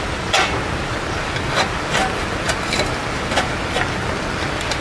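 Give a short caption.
Tin snips cutting into a thin steel can, with irregular sharp snips and clicks in clusters and short pauses between cuts.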